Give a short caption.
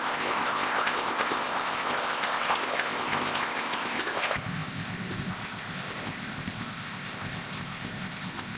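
A little stream running and babbling over rocks under the snowbanks.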